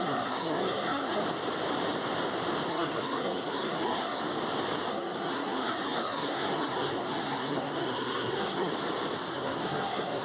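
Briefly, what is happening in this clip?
Steady rushing of flowing water, an even hiss with no separate splashes or knocks.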